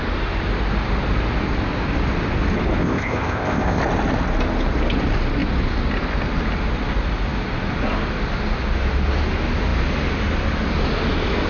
Traffic Sound, Old small streets, Narrow channel, Binaural recordings, Zoom H6+ Soundman OKM II
Shanghai, China, December 2013